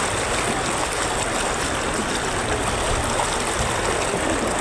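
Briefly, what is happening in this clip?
Floodwater from a river that has burst its banks, rushing in a shallow sheet across a compound and along a wall: a steady rushing of flowing water.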